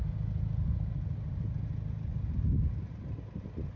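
BMW M135i's turbocharged four-cylinder engine idling with a steady low hum, and a brief louder low rumble near three seconds in.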